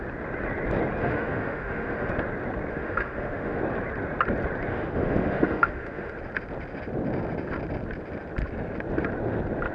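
A snowboard sliding and scraping over chopped-up, tracked snow at speed, with wind rushing over the camera's microphone, and a few brief sharp ticks.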